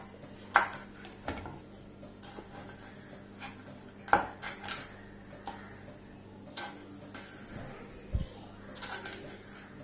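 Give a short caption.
Chef's knife cutting a raw green mango on a wooden chopping board: uneven, sharp knocks as the blade goes through the firm flesh and meets the board.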